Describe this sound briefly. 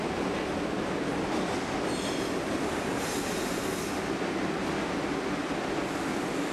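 NYC Subway R62A shuttle train pulling into the station and coming to a stop.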